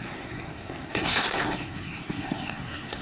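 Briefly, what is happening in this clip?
Metal spatula stirring and scraping a thick chicken curry in a black iron kadai.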